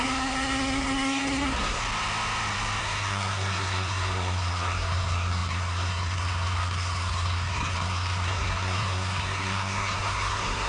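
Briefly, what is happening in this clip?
Sport motorcycle engine running hard at high revs, heard from a low onboard camera with loud wind rush over the microphone.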